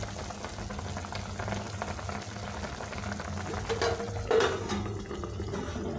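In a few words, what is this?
pot lid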